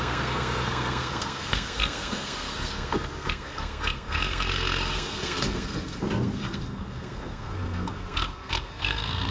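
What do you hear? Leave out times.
Six-wheel dump truck's engine running steadily while its raised bed dumps a load of soil, with scattered clicks and knocks through it.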